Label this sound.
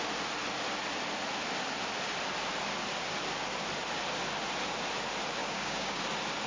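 car wash dryer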